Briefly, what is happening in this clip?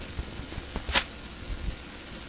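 Steady low electrical hum of a recording setup, with a few light clicks.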